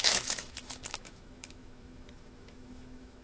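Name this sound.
foil wrapper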